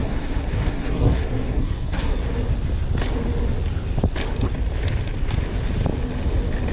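Mountain bike ridden fast down a dirt trail: wind rushing over the microphone and tyres rolling on dirt, with scattered sharp clacks and rattles from the bike.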